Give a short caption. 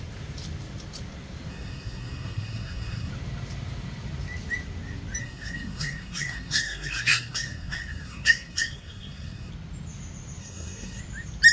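A litter of young puppies whimpering and yelping.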